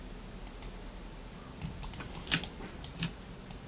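Scattered clicks of a computer keyboard and mouse, about a dozen irregular taps, the loudest about two and a half seconds in.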